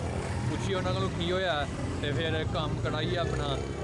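A man speaking in short bursts, over a steady low rumble of street noise.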